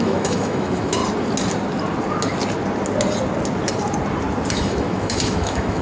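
A metal fork clicking and scraping against a plate as noodles are twirled and picked up: about eight irregular sharp clicks, the loudest pair a little after five seconds in.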